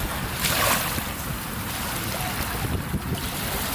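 Wind buffeting the camera microphone in a fluctuating low rumble, over small waves lapping against rocks in shallow water.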